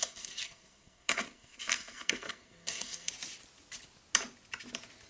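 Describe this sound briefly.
A metal spoon scraping and tapping a damp, crumbly borax and washing-soda paste out of a plastic tub and pressing it into a plastic ice cube tray: irregular clicks and scrapes.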